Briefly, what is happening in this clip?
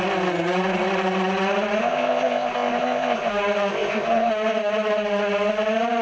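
A 250-size racing quadcopter's electric motors and propellers whine steadily, heard from the camera mounted on the quad.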